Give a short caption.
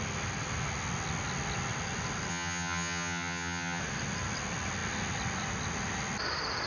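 Steady outdoor ambient noise with a steady high-pitched whine.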